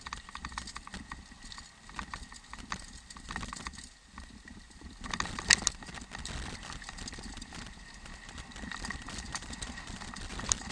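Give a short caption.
Mountain bike rolling fast down a loose-stone trail: tyres and frame rattling and clattering over rocks in irregular knocks, with wind rumble on the microphone.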